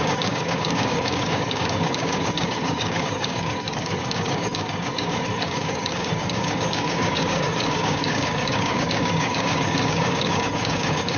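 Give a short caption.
Belt-driven chaff cutter running steadily, its cutter flywheel turning with a fast, even clatter and a steady high whine.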